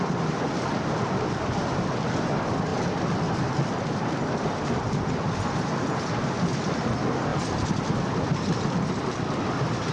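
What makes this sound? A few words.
roller coaster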